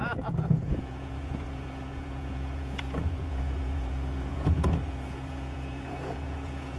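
A man laughs for about a second. Then a motor runs steadily at a low, even pitch, with a couple of short plastic knocks from jerry cans being handled.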